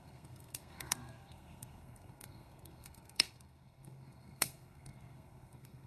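Wood fire crackling in a steel fire-pit ring, with scattered sharp pops from the burning logs; the two loudest pops come past the middle, about a second apart.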